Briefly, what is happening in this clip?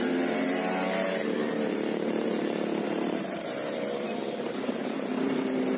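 Two-stroke Kawasaki Ninja 150 RR sport motorcycles running on the road, their engines revving up and down so the pitch keeps rising and falling.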